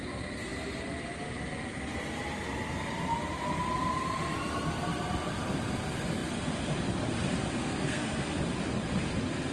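London Underground S7 Stock train pulling out of the platform: its traction motors give a whine that rises in pitch as it accelerates, over the rumble of wheels on the rails, which grows louder about three seconds in.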